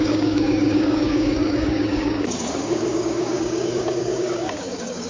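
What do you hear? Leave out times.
Electric motor and gear drivetrain of a 1/10-scale RC4WD Trail Finder 2 Land Cruiser crawler whining steadily at low speed.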